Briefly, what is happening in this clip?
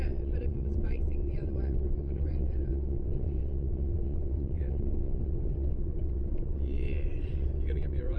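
Steady, loud low rumble of road noise inside a moving car, with faint, muffled voices that can't be made out.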